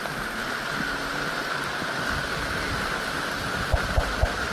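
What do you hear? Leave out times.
A steady, even noise runs throughout.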